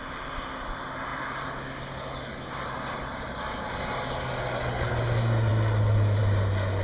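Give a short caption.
Thrush 510 turboprop crop-dusting plane making a low pass.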